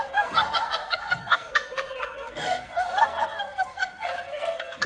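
Several people laughing in quick, high-pitched peals that overlap one another.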